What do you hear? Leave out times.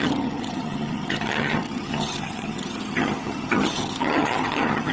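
Kobelco hydraulic excavator running, its diesel engine swelling louder and easing off in turns as it works, with frequent metallic clanks and rattles.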